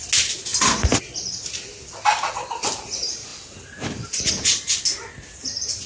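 Cauliflower being cut into florets with a small knife: faint, crisp snaps and clicks at irregular intervals.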